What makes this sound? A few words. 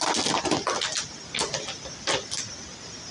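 clicks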